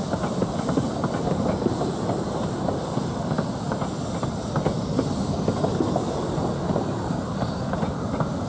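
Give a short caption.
Miniature 15-inch gauge steam locomotive pulling out with steam hissing.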